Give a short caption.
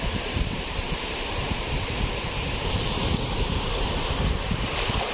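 Sea waves washing on the beach, with wind rumbling on the microphone.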